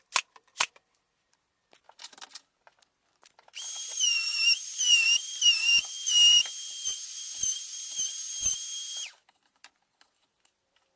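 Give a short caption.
Small wooden pieces clicking and tapping.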